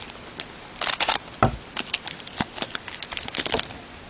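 Foil wrapper of a trading-card pack crinkling and tearing as it is opened and handled, in quick irregular crackles with a louder flurry about a second in and another near the end.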